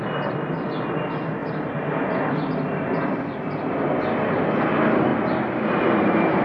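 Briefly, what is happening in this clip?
Twin-engine jet airliner passing low overhead on approach with its landing gear down.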